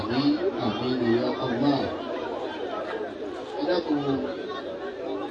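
Chatter: several people talking at once in a babble of overlapping voices.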